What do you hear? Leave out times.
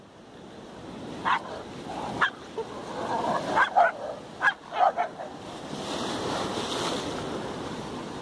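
Surf breaking and washing over rocks in a steady rush.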